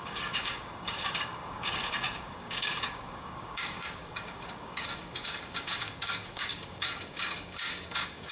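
Ratchet clicking in short back-and-forth strokes as it turns a thread chaser through a welded threaded bung, cleaning out the threads. Soft ticks at first, then sharper clicks about two to three a second from about halfway through.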